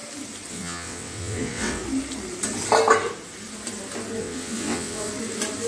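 Sliced onions sizzling in hot oil in a kadai while being stirred and scraped around the pan, with a few louder scrapes, the loudest about two and a half seconds in.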